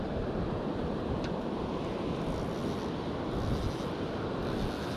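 Steady rush of sea surf with wind buffeting the microphone.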